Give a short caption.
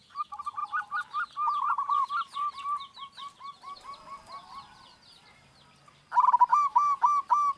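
Zebra dove (perkutut) cooing.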